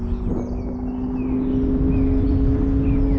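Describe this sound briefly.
Car driving.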